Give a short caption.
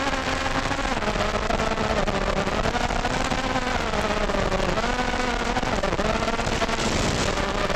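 Realacc X210 FPV racing quadcopter's electric motors whining, the pitch rising and falling constantly with the throttle, over a steady hiss.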